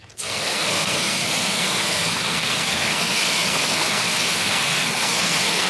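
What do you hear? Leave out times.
Garden hose spray nozzle jetting water onto ore rocks on a wire-mesh sifter set in a metal tub.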